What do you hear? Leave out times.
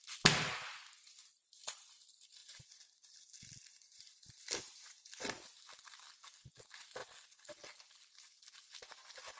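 Plastic wrapping being torn open and crinkled by hand.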